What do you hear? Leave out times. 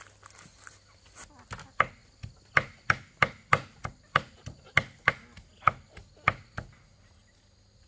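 Knife chopping food.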